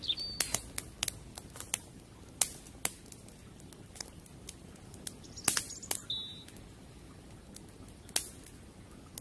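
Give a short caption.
Small kindling fire in a stone fire ring crackling with sharp, irregular snaps throughout. A bird chirps briefly now and then above the crackle.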